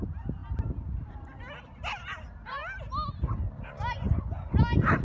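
A dog barking in quick, high yips: a run of short calls begins about a second in and gets louder near the end.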